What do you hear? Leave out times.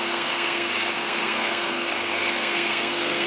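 Steady mechanical hum and whir of running machinery, with a low throb pulsing regularly underneath and a high hiss.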